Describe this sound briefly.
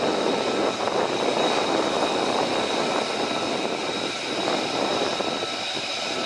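Jet engines of a close formation of F-35 fighters and large transport aircraft taxiing.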